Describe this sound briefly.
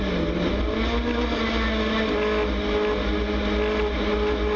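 A dirt-track race car's V8 engine running hard at high revs.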